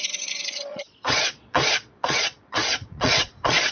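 Hand scraper stripping old varnish off a wood-veneered table top. There is a stretch of quick, continuous scraping, then a short pause about a second in, then six separate scraping strokes at roughly two a second.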